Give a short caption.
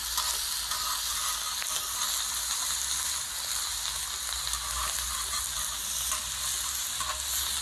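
Pork belly strips sizzling steadily in their own fat on a hot cast-iron pot lid, with scattered sharp pops and crackles.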